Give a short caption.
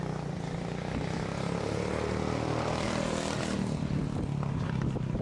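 Nissan 350Z drift car's engine running loudly as the car rolls slowly past.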